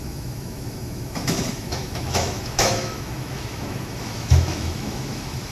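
Sheet-metal cabinet door of a steel workbench being opened with a few sharp metallic clanks and rattles, then shut with a single deep thud about four and a half seconds in, over a steady low workshop hum.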